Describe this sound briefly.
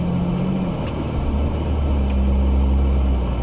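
Jeep TJ engine running under load as it crawls over snow, heard from the hood, with its revs rising and falling slowly. A few faint clicks come through.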